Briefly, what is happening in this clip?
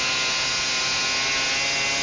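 Minibike's small air-cooled engine held at high revs while its rear tyre spins against the pavement in a burnout, shredding a cut flat tyre off the rim. The engine note dips and climbs back up a few times.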